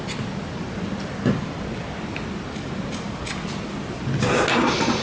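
Small craft scissors snipping the string ends at a freshly tied knot, a few light clicks and snips with the loudest near the end.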